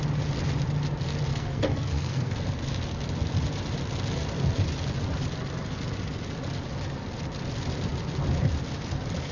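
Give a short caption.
Inside a vehicle's cabin while driving in rain: a steady low engine and tyre hum on a wet road, with rain on the windshield.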